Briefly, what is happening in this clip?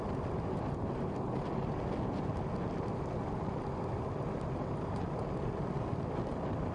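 Benelli RFS150i motorcycle's 150 cc single-cylinder engine running at a steady cruise of about 45–50 km/h on a gravel road, mixed with heavy wind noise on the chest-mounted microphone.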